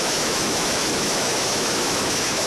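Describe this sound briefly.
Firecrackers of a manual mascletà, strings of small bangers going off so fast that they merge into one steady, unbroken rush of crackling noise.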